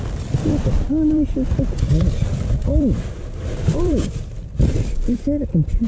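Plastic packaging, bubble wrap and foam sheeting rustling and crinkling as gloved hands dig through a bin, with an indistinct voice murmuring in short phrases.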